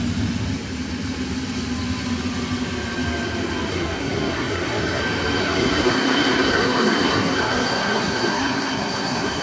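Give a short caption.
Double-deck electric multiple unit (ČD class 471 CityElefant) running past on the track.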